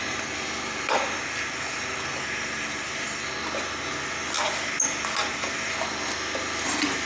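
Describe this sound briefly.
Metal burner and chimney parts of a Valor paraffin heater clinking and knocking as they are handled and fitted together: a dozen or so short, sharp clicks in scattered clusters over a steady background hiss.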